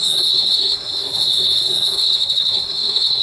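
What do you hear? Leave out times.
A loud, steady, high-pitched insect drone with a fast pulse, carrying on without a break.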